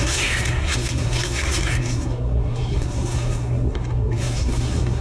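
Wooden stir stick scraping and clicking around the inside of a small plastic cup, stirring resin that holds small bat-shaped glitter pieces, over a steady low hum.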